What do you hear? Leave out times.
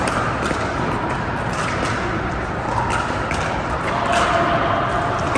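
Pickleball paddles striking the hard plastic ball, with ball bounces, as sharp clicks at irregular intervals that ring on in a large indoor hall, over a steady background hum.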